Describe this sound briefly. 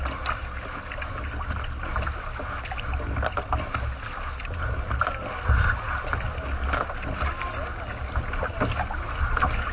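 Water splashing and rushing along the hull of a racing kayak as it is paddled, heard close to the bow, over a steady low rumble with scattered small knocks.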